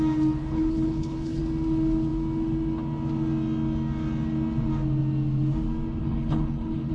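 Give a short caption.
Cat 310 excavator's diesel engine running steadily under hydraulic load while it works a grapple, with a few short knocks and cracks on top.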